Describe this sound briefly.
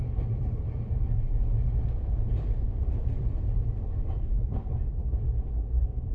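Hakodate City Transportation Bureau 8000-type tram running, heard on board: a steady low rumble of motors and wheels on the rails, with a few sharp clicks as the wheels pass rail joints.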